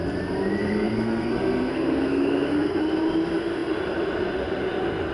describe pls
Sound effects > Vehicles
Tram00045349TramDeparting
Tram departing from a nearby stop. Recorded during the winter in an urban environment. Recorded at Tampere, Hervanta. The recording was done using the Rode VideoMic.